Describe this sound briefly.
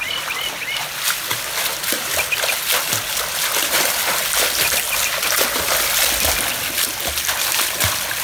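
A swimmer's freestyle arm strokes splashing and churning the water of a swimming pool, a steady run of splashes.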